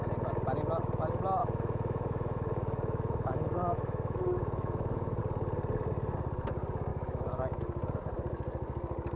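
A small motor scooter's engine runs steadily while riding over a rough grass and dirt track. A few brief higher-pitched chirps sound over it.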